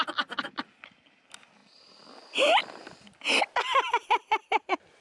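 A person laughing in quick, breathy bursts, with a pause and then a single rising squeal about two and a half seconds in, followed by another run of short laughs.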